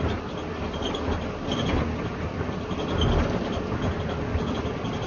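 Air conditioning blowing steadily in a van's cab, with a low rumble underneath.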